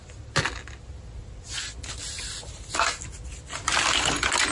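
A couple of small sharp clicks, then a clear plastic zip bag crinkling as it is handled, starting about three and a half seconds in.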